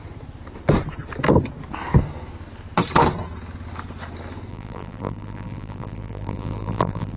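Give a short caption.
Wooden beehive boxes knocking and scraping as the upper box is worked loose and lifted off the hive.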